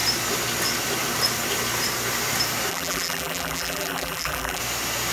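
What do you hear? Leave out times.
Kirk Rudy 535 tabber and feeder running.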